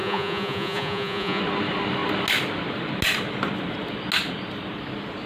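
Wall rocker switches on a switchboard being pressed: three sharp clicks, a little under a second apart, over a steady background hum.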